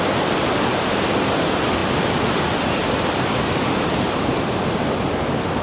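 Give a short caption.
Ocean surf breaking on a sandy beach, a steady, even rush of noise.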